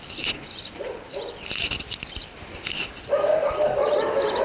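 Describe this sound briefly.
Many kennelled dogs barking and yelping from behind the shelter fence. A few separate barks come first.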